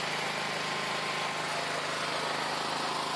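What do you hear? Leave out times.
Elitech БЭС 6500 ЕМ petrol generator running at a steady, even speed.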